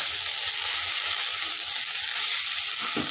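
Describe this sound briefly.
Fresh young chickpea leaves sizzling in hot oil in a kadhai while being stirred with a steel spatula: a steady frying hiss with light stirring noises.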